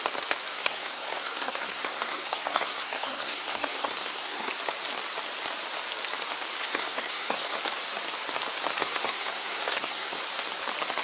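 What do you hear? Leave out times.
Steady rain falling, with many individual drops ticking sharply through an even hiss.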